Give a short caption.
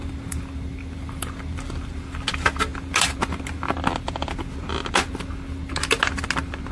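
Scattered sharp clicks and crackles, a handful of them louder than the rest, from chewing crispy chicken karaage and handling its plastic food packaging.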